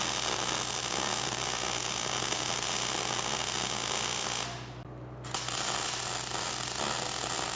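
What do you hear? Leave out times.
MIG welding arc running steadily with a dense crackle while a pass of a multi-pass weld is laid around a hydraulic cylinder rod eye.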